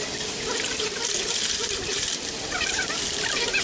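Water splashing and sloshing in a plastic bucket as hands rub and scrub a coiled network cable in soapy water, in irregular bursts.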